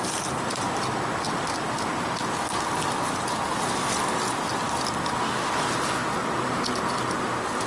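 Steady outdoor background noise with light rustling and a few sharp crackles of dry grass and leaves as a cat rolls and paws on the ground.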